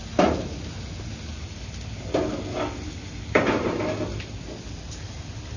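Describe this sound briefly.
Meat sizzling on a barbecue grill, a steady hiss.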